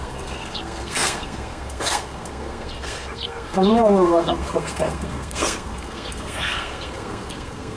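A brief wavering vocal call about three and a half seconds in, its pitch wobbling up and down, with a few short hissing or rustling noises around it.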